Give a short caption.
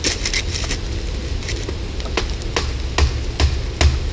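A tent stake being driven into the ground with a thick wooden stick used as a mallet.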